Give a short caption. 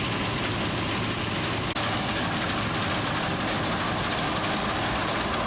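Bizon Super Z056 combine harvester threshing rapeseed: its diesel engine and threshing machinery run steadily under load in one loud, continuous drone.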